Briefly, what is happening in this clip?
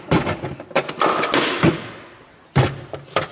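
Hard plastic clicks and knocks as the bottom dust compartment of a wall-mounted retractable vacuum is handled and fitted back into the housing.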